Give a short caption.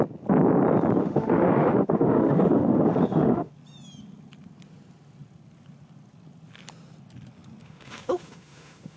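Loud wind noise on a handheld phone's microphone, coming in long gusts with brief quieter gaps.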